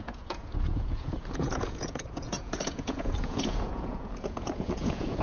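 Plastic rolling tool boxes being handled on concrete: latches clicking and the boxes knocking as they are moved and set down, over a low rumble that swells twice.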